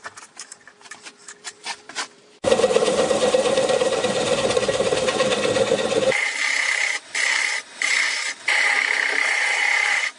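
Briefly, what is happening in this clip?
Bowl gouge cutting wood on a spinning lathe as the foot of a bowl is turned, broken by many abrupt stops and starts.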